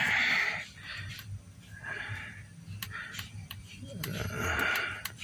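A person breathing out heavily three times, each a breathy, unpitched exhale lasting about half a second to a second, with light clicks between them.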